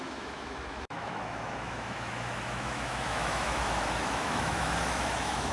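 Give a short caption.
Single- and double-deck diesel buses pulling away and driving past, their engines running and building as they accelerate.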